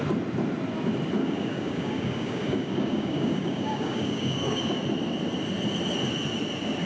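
South West Trains Class 444 Desiro electric multiple unit pulling out past the platform, its wheels and running gear giving a steady rumble. A thin high squeal comes in about half a second in and holds until near the end.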